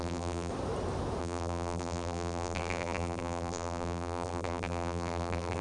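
A few faint, short bird chirps in the second half, over a steady low outdoor background hiss.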